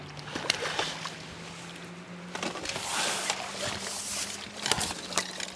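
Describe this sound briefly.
Water splashing and sloshing in irregular bursts over a steady low hum.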